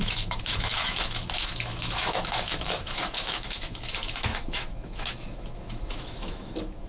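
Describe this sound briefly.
Trading cards and foil pack wrappers being handled by hand.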